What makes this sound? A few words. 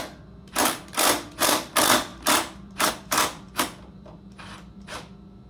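ratchet wrench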